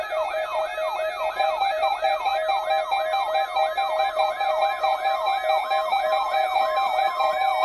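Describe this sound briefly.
Many NOAA weather radios sounding their alert alarms together for a Required Weekly Test.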